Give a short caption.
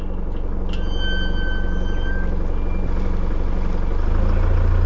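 A vehicle's engine and road noise.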